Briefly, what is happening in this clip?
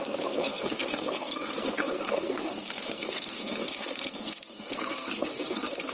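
Bathtub faucet running, its stream splashing over plastic vacuum parts held under it and into the tub.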